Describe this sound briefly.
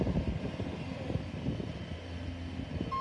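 Bobcat S590 skid-steer loader's diesel engine running steadily as the machine drives and turns.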